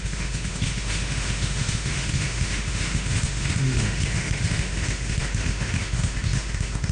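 Congregation applauding, a dense patter of clapping that thins out and stops just before the end.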